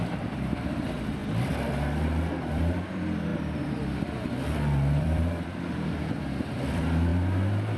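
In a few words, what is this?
van engine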